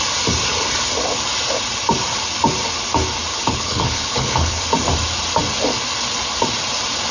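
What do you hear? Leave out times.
Spice masala of tomato and ginger-garlic paste sizzling steadily in oil in a metal karahi while it is fried down (bhuna), with a wooden spoon scraping and knocking against the pan as it is stirred.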